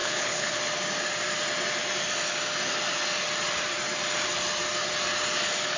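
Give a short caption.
DYC Dip Sprayer HVLP turbine system running steadily while its spray gun lays thinned Plasti Dip onto a car fender: a constant rush of air with a steady whine from the turbine.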